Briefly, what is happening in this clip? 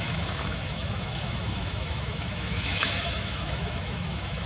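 Forest ambience.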